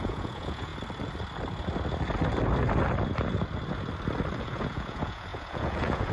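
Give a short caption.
Diesel truck engine idling steadily, the DAF XF105's Paccar MX straight-six, with gusts of wind buffeting the microphone in irregular surges.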